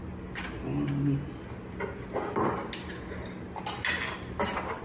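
Scattered light knocks and clinks as a kitchen knife scrapes minced onion off a wooden cutting board into a glass measuring cup, and the onion is tipped into a frying pan.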